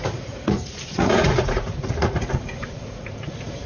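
Boiled potatoes and their cooking water tipped from a steel pot into a stainless-steel colander in a sink: a sharp metal knock under a second in, then water splashing and draining through the colander, tapering off.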